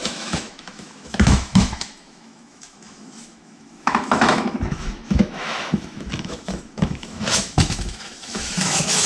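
Cardboard fireworks assortment box being opened and handled: flaps and contents scraping and rustling, with a pair of heavy thumps about one and a half seconds in.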